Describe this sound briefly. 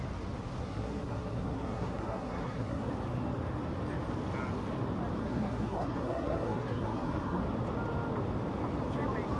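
A sportfishing boat running through inlet surf: engine noise mixed with rushing water and wind on the microphone.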